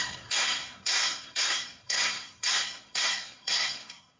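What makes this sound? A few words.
hammer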